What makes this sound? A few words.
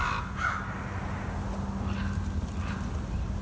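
animal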